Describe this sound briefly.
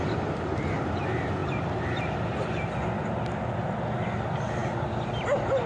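A flock of sheep walking along a dirt track: a steady shuffle of many hooves on the ground.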